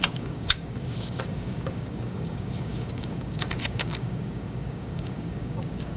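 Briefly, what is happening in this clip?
Hands handling paper hexagons and a pentagon and fixing them with Scotch tape: scattered crinkles, rustles and short tearing sounds of paper and tape, over a steady low hum.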